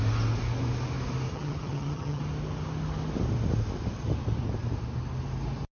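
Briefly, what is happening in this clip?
Low street rumble.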